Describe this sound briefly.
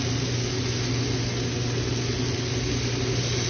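Glazed pork ribs sizzling on a charcoal grill grate over a steady low machine hum.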